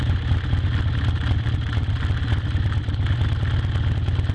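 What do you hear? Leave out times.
Moving vehicle's engine and road rumble with wind noise on the microphone, steady and heavy at the low end.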